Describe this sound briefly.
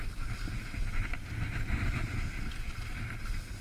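Skis sliding over snow on a descent, a steady rushing noise that swells and fades, with wind rumbling on the microphone.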